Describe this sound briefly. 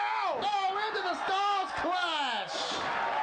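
Excited shouting of oh-like cries from the wrestling commentary and crowd, with several sharp thuds of bodies slamming onto the ring canvas as a piledriver and a Styles Clash are landed.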